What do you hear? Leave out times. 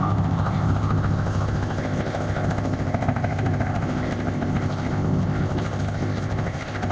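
Light helicopter landing and idling on its skids, rotor and engine running with a steady low beat.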